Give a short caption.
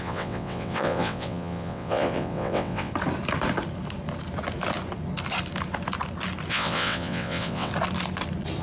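Plastic fishing tackle being handled and packed: packets of plastic sabiki chum baskets crinkling, and a clear plastic tackle case and packaged rigs clicking and knocking in irregular bursts.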